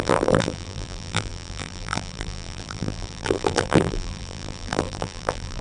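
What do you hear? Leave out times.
Irregular clicks and knocks of a plastic electrical switch box being handled while its lid is screwed shut with a screwdriver.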